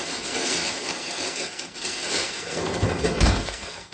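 Rustling and handling noises of someone moving kitchen items about, with one sharp knock about three and a half seconds in.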